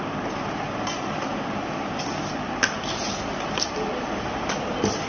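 Rolled-newspaper tube panels and cardboard template pieces being handled and laid on a table: a scatter of short paper rustles and light taps over a steady background hiss.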